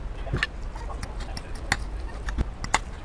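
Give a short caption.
Metal forks clicking and scraping against a ceramic plate as instant noodles are tossed with their seasoning: irregular light clicks, a few sharper ones.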